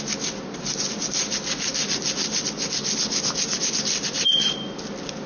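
Toothbrush bristles scrubbing a gold grill coated in whitening toothpaste, in quick, even back-and-forth strokes at about six a second that stop about four and a half seconds in.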